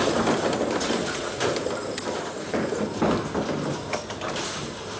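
Bowling alley din: bowling balls rumbling down the lanes and pins clattering, with a loud crash right at the start.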